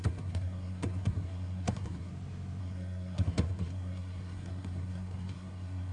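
Computer keyboard keys clicking as text is typed: irregular single keystrokes with short pauses between them, over a steady low hum.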